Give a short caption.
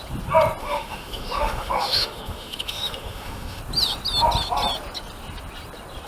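Small finches, Eurasian siskins and goldfinches, chirping and calling at a wooden trap cage: many short high calls in quick runs.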